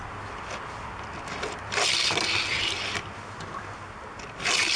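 A small toy truck with metal body and plastic base rolled along plastic Hot Wheels track twice: two short rolling rushes of its wheels, each with a sharp knock.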